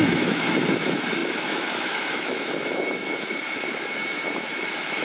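Jet turbine running with a steady high-pitched whine over a rushing noise. It is loudest in the first second or so, then eases a little and holds steady.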